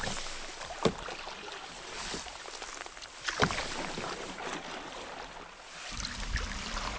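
A canoe being paddled down a moving creek: paddle splashes over running water, with a few sharp knocks early on.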